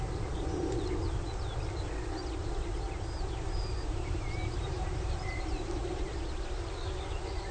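Skylarks singing, a scatter of faint high chirps and trills, over a steady low rumble of distant traffic, which is the loudest sound. A faint insect buzz runs underneath.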